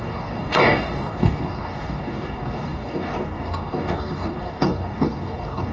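Scattered clicks and knocks of hand-tool work on the Bronco tailgate's inner panel as its last Phillips screws are taken out; one sharp knock about half a second in is the loudest, with a few lighter clicks before and after, over a low steady hum.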